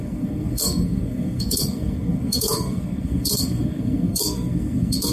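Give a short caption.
Fingernails clicking.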